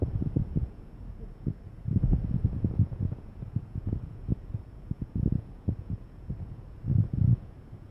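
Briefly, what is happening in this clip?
Muffled, low thumps and rumbles from a handheld phone's microphone, coming in irregular clusters.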